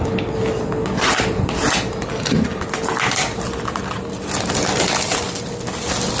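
Plastic wrap on a trading card box being torn and crinkled off by hand: irregular crackles and rustles in short spells.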